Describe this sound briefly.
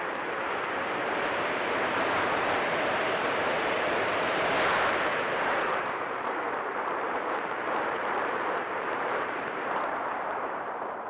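Airflow rushing and buffeting over the onboard camera's microphone on a Bixler RC foam plane in flight.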